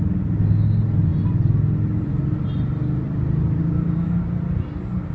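Diesel locomotive engine running with a deep, steady throbbing rumble close by. A faint higher tone joins about four and a half seconds in as a second train approaches.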